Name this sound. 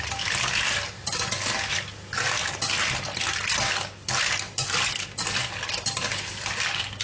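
clams in wok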